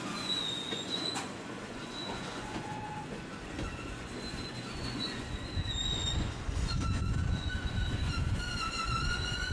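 Steel wheels of a centerbeam flatcar squealing as the car rolls over the yard track, over a low rumble that swells about halfway through. Near the end the squeal becomes a steady, several-toned screech.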